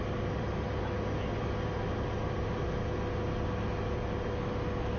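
Sherp amphibious ATV's Kubota four-cylinder turbodiesel running at steady revs, heard from inside the cab, with a steady low drone and an even whine over it while the vehicle pushes through broken ice and water.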